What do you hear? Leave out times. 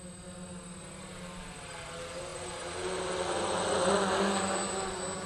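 DJI Flame Wheel 450 quadcopter buzzing from its four SunnySky A2212 980KV brushless motors and 10-inch propellers.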